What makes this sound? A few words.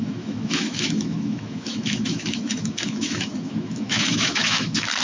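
plastic bag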